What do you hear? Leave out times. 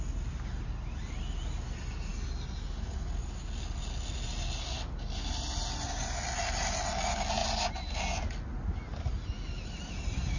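Small electric motor and gears of a 1:18 scale RC rock crawler whirring as it crawls over rough ground, over a steady low rumble.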